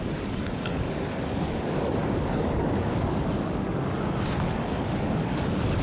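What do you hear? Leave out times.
Surf breaking on a sandy, rocky shore, a steady rush that swells and eases, with wind on the microphone.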